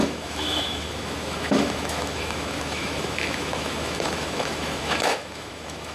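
A few sharp knocks at irregular intervals, the loudest near the end, over a steady hiss of rain.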